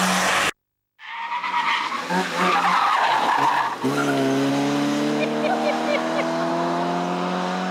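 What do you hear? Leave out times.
A small hatchback competition car's engine revving hard as it accelerates up the hill.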